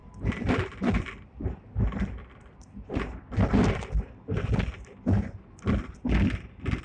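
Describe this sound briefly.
Sixth-generation Hong Kong double-deck tram clattering and knocking as it runs along the rails.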